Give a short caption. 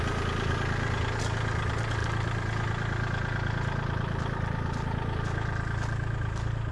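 Kubota compact tractor's diesel engine running at a steady idle.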